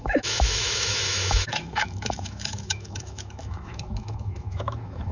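A steady hiss lasting about a second, followed by light, scattered clinks and scrapes of a metal serving spoon against an aluminium pot of cooked greens.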